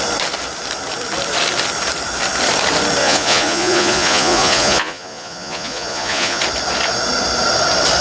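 Clear plastic packaging bag crinkling and rustling as ventilator tubing with its filter is pulled out of it. The rustling drops suddenly about five seconds in, then goes on more softly.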